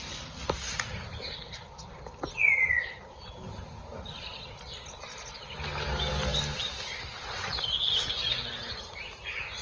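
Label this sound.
barn ambience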